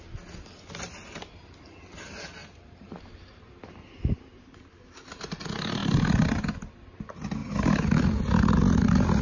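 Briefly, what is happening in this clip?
Folding pocket knife slicing through packing tape on a cardboard box.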